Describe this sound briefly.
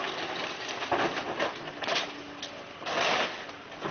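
Excavator tearing apart a house roof.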